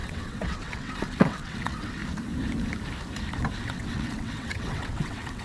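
Low steady rumble of wind and water around a bass boat on the water, with scattered small clicks and knocks; the loudest, a single sharp knock, comes about a second in.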